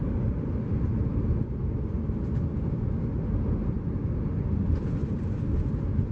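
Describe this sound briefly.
LiAZ-5293.60 diesel city bus driving, a steady rumble of engine and road noise.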